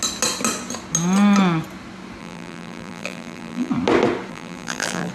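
Spoon clinking and scraping against a glass measuring cup while stirring a dry brown sugar and spice mixture: a few light clinks, a pause, then a louder cluster of clinks about three and a half seconds in.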